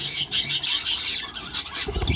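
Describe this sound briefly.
A flock of budgerigars chattering and warbling in an aviary, with rapid high chirps.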